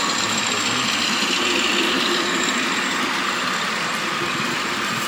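N scale Dapol Class 50 model locomotives' sound decoders playing a steady diesel engine sound through their small onboard speakers while the models run along the track.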